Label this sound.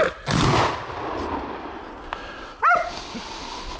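dog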